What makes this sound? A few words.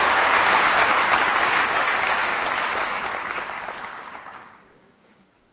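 applause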